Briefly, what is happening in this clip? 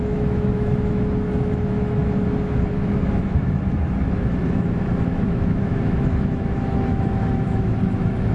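Scania K280UB bus's 9.3-litre five-cylinder diesel and ZF Ecomat six-speed automatic gearbox, heard from inside the cabin as the bus pulls along.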